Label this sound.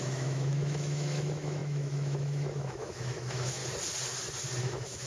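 motorboat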